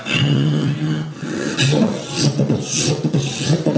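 Live solo beatboxing: a held low vocal bass tone for about the first second, then a fast rhythm of mouth-made drum sounds with hissing high hits.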